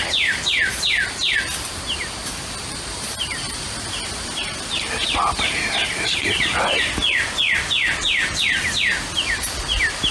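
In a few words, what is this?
songbird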